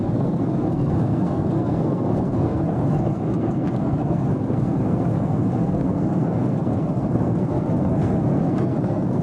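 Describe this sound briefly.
Steady cabin noise of an airliner in flight: a constant low rush of jet engines and airflow, heard inside the cabin.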